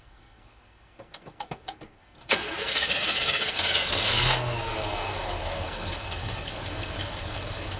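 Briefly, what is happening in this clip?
1976 Chevy Blazer's carbureted engine being started: a few short clicks of cranking.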